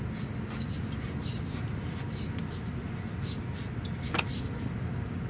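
A steady low rumble with a few faint, scattered clicks and scrapes as a new oil filter is threaded onto its mount by hand, one click a little clearer about four seconds in.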